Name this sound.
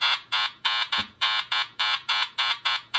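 metal detector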